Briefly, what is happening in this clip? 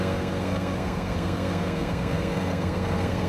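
ATV engine running hard at road speed under fairly steady throttle, with heavy wind rush on the microphone.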